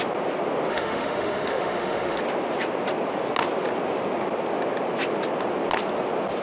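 Trainers landing on beach rocks in sharp slaps, two loud ones about three and a half and six seconds in and another near the end, with fainter ticks between, over a steady rushing background.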